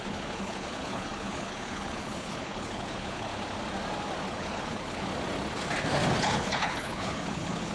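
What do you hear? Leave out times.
Automated side-loader refuse truck running, its engine humming steadily with several loud clanks.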